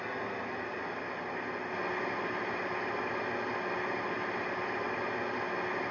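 Class 68 diesel engine sound, recorded from a real locomotive, played by a model locomotive's DCC sound decoder through its small speaker: a steady engine running note that shifts and gets slightly louder about one and a half seconds in as the model comes to a stand.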